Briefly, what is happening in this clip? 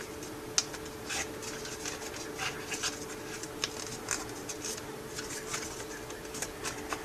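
Origami paper being folded and shaped by hand: irregular small crinkles and crackles of the paper. A steady low hum runs underneath.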